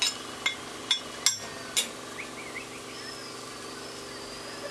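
Five sharp metallic clanks about half a second apart in the first two seconds, metal utensils striking metal at a dosa griddle, over a steady machine hum.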